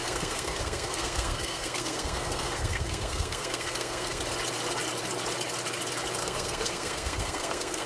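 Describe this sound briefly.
Portaflush circulation pump running steadily, with water churning in the barrel from the return line and liquid descaler pouring in from a jug.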